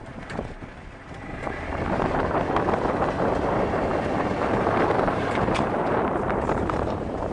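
Wind buffeting the microphone and water rushing past a moving motorboat, with its engine running underneath. It gets louder about one and a half seconds in and then holds steady.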